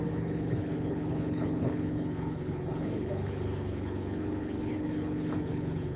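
A steady low machine hum, with faint scrapes and light ticks of a spoon folding flour into cake batter in a glass bowl.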